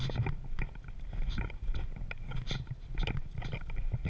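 Footsteps crunching on snow and stones, irregular crunches and scrapes several times a second, over a low rumble of camera handling.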